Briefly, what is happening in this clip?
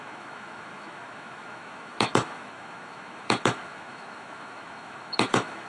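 Computer mouse clicking.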